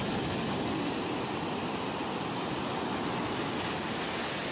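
Small sea waves breaking and washing up a sandy beach: a steady rushing surf that swells about three and a half seconds in, then drops off sharply just before the end.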